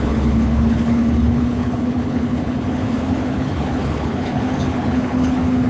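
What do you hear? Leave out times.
Interior of a moving bus: a steady engine and drivetrain hum over low road rumble.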